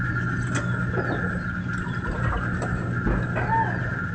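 A chicken clucking a few times, faint and short, over a steady background hum.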